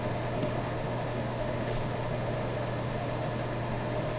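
Steady background hum: a low drone with a higher droning tone above it and a faint hiss, unchanging, with no distinct events.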